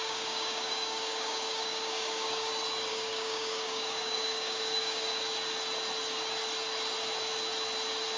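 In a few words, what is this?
vacuum cleaner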